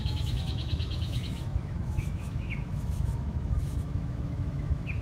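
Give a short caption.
Small birds chirping in short calls.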